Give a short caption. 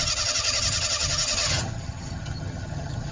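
Car engine started with the ignition key.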